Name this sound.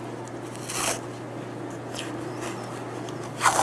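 adhesive tape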